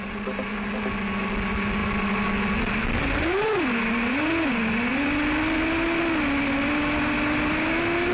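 FPV quadcopter's four Emax RS2205 2600kV brushless motors spinning 5-inch propellers, heard through the onboard camera: a steady hum at idle, then about three seconds in the pitch swoops up and down with the throttle and settles into a higher, steadier whine over propeller hiss.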